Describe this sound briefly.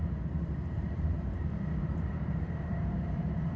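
Inside a TRAX light rail car running along the line: a steady low rumble of wheels on rail with a few held humming tones from the car's running gear.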